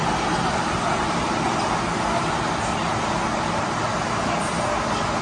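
Inside an MTR M-Train electric multiple unit under way: a steady rumble of wheels and running gear, with a faint constant low hum underneath.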